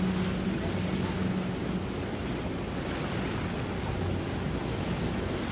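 Wind noise on the microphone over open water, with a boat engine idling as a low hum that shifts slightly in pitch and fades out about one and a half seconds in.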